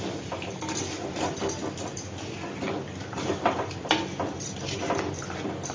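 Wooden spatula stirring a thin mutton curry in a clay pot: irregular scrapes and soft knocks against the pot's wall as the liquid is moved about.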